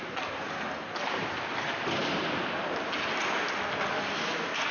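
A few sharp knocks and thuds, about five, scattered over a steady wash of crowd and arena noise.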